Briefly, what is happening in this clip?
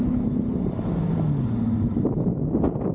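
Wind buffeting the microphone.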